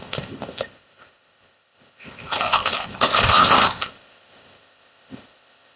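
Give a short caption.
Loose old coins and small metal finds clinking and scraping in a round metal tin as fingers stir through them.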